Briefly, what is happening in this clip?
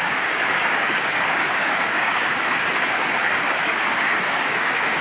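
Shallow mountain stream rushing over rocks, a steady, unbroken sound of running water.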